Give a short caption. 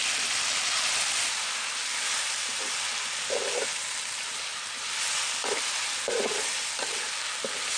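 Chili spice paste sizzling in hot oil in a steel wok, stirred with a metal spatula that gives scattered clicks and scrapes against the pan.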